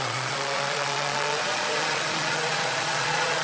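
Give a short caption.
Turbocharged Hyundai Genesis Coupe engine on a chassis dyno in a full-throttle pull.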